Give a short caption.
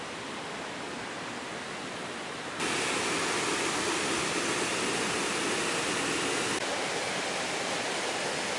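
Steady rushing of a mountain stream, an even hiss of running water.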